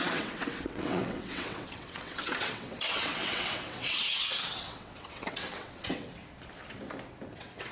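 Clothing rustling and small knocks from hands moving on trouser fabric at a table: an irregular string of soft clicks and rustles, with a longer hissing rustle about four seconds in.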